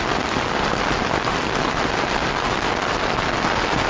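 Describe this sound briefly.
Light rain falling on a clear plastic umbrella canopy.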